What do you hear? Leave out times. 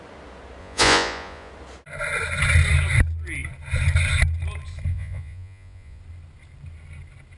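A 2012 PSE Vendetta DC compound bow is shot.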